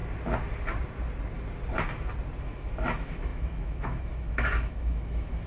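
Kitchen knife cutting pickled mustard greens on a plastic cutting board: about seven irregular knocks of the blade meeting the board. A little past four seconds in comes one longer, louder stroke as the blade sweeps the cut pieces across the board.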